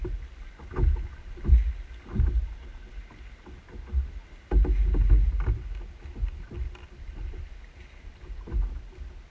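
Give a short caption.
Canoe paddle strokes.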